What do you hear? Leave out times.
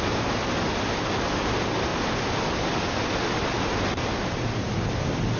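Niagara Falls: the water of the falls pouring down in a steady, dense rush with no breaks.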